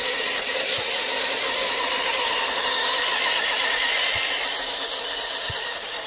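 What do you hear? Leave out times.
A 1/12-scale Roc Hobby Type 82 Kübelwagen RC car driving over gritty concrete: its motor and geared drivetrain run steadily, and its tyres roll and grind over loose grit.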